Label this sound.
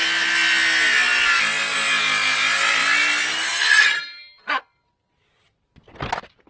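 circular saw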